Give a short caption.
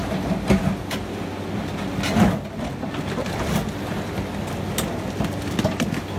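MST M300LC excavator running under load as its steel bucket digs into and scoops a pile of broken rock, with stones scraping and knocking against the bucket.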